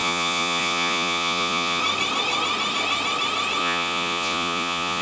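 Class 444 Desiro electric multiple unit moving through the platform, its traction motors giving a steady, high multi-pitched whine that eases slightly near the end.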